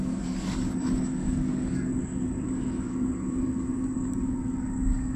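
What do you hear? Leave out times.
Steady low drone of a motorboat engine running at a constant pitch, with scattered brief rustles and scuffs.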